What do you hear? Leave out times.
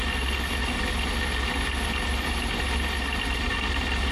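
Motorcycle riding at a steady cruising speed: engine running evenly under heavy, constant wind and road rumble on a camera mounted by the front wheel.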